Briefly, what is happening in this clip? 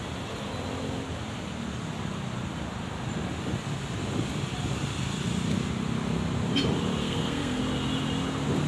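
City street traffic: motorcycle-tricycle and vehicle engines running and passing close by.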